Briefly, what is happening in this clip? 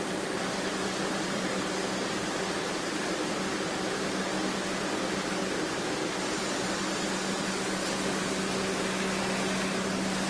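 New York City Subway R62 train running past along the station track: a continuous rumble of steel wheels on the rails under a steady low hum.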